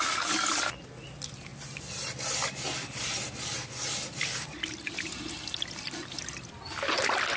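Water poured from a vessel into a steel bowl of raw rice for about the first second, then quieter swishing and rubbing as a hand washes the rice in the water. Near the end the cloudy rinse water is poured off the bowl and splashes onto the stone, louder again.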